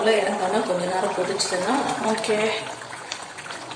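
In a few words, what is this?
cooking pot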